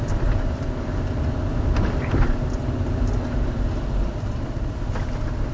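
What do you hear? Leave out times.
Car engine and tyre rumble heard from inside the cabin while driving on a rough dirt road. There is a steady engine hum and a few faint knocks and rattles from the bumpy surface.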